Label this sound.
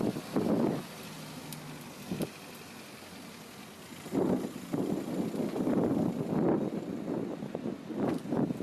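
street traffic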